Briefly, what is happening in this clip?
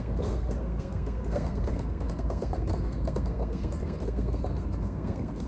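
Typing on a laptop keyboard: a run of quick, irregular key clicks over a steady low hum.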